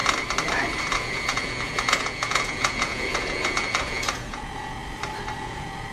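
Electric stand mixer running, creaming butter and brown sugar, a steady whine with rapid clicking from the beater in the bowl. About four seconds in, the speed is turned down and the whine drops to a lower pitch.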